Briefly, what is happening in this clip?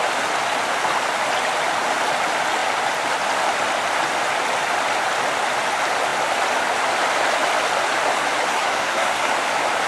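A stream running steadily.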